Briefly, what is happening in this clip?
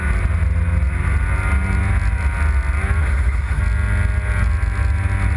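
Polaris RMK snowmobile's two-stroke engine running hard through deep powder, its pitch rising and falling with the throttle.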